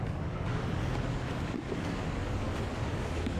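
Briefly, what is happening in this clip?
Steady rushing background noise of a busy market.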